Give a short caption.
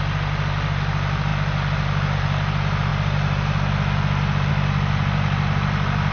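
Tractor engine running steadily under load while pulling a Krone skim plough through stubble.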